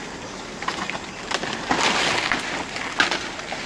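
Leaves rustling and stems snapping as leaves are picked by hand from a shrub, with several sharp clicks over a faint hiss.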